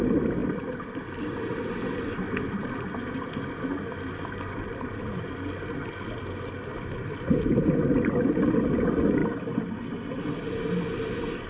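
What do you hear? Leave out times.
Scuba regulator breathing heard underwater: a short hiss on each inhale, five in half a minute, and louder bursts of bubbling on the exhales, over a steady low rumble of the water.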